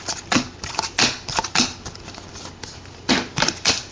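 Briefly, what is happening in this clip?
Trading cards handled by hand.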